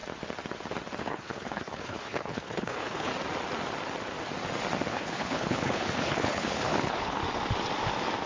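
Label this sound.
rain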